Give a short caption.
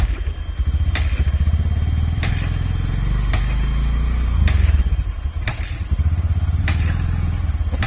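Small motorcycle engines running and revving unevenly, the sound swelling and dipping as they labour through deep mud.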